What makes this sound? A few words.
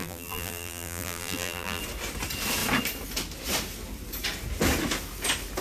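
store ambience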